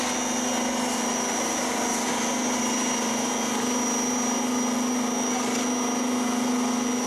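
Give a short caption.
Screw oil press running steadily while pressing nigella (black seed) seed, a constant mechanical hum with a fixed pitch. A few short scrapes of a metal shovel through the pressed seed cake stand out above it.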